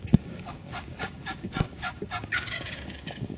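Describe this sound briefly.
Wild turkey gobbler gobbling.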